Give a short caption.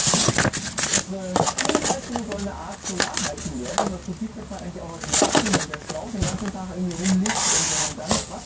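Handling of a CPU's retail packaging: irregular rustling, clicks and taps of cardboard box flaps and a clear plastic clamshell tray being moved and opened.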